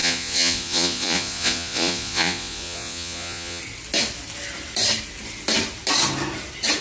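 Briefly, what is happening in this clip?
Metal spoon scraping and knocking against an aluminium wok while a sardine, egg and crushed-chip mixture is stirred over a steady frying sizzle.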